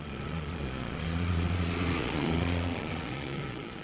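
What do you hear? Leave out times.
A passing road vehicle, faint.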